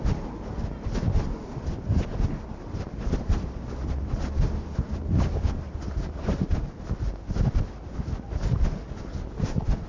berlin: maybachufer - walking the bags: walking bag #0015 by walking hensch
walking the bags
Berlin, Germany, 1 July